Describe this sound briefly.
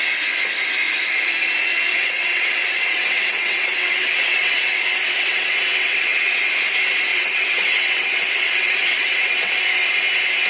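Handheld electric mixer running steadily, its twin beaters whisking butter, brown sugar and egg in a bowl, beating the batter until fluffy.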